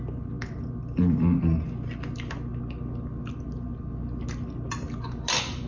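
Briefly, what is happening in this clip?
Close-miked eating sounds: chewing and mouth noises with scattered sharp clicks of utensils on dishes.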